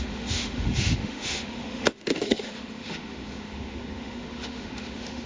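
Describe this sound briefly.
A farrier's hand tool scraping packed dirt from the sole of a Shire horse's shod rear hoof: about five quick strokes.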